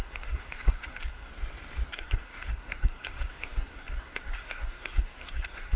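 Running on crutches: a steady rhythm of deep thumps, about three a second, with sharp clicks of the crutch strikes on pavement.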